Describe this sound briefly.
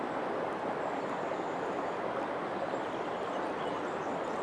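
Shallow river water running over a stony, pebbled bed: a steady, even rushing of water. Faint high chirps sound a few times over it.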